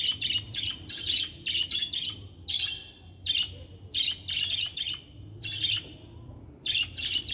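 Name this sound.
budgerigar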